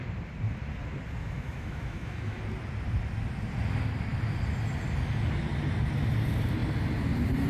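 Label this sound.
background noise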